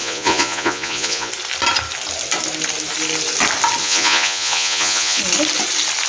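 Sliced onions sizzling as they hit hot oil in a steel kadai, with sharp clinks and scrapes of a steel spoon on steel as they are pushed in and stirred. The sizzle grows fuller and steadier about halfway through.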